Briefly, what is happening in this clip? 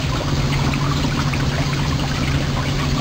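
Mountain stream running steadily, a continuous rush and trickle of flowing water.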